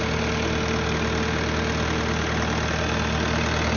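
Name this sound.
skid steer engine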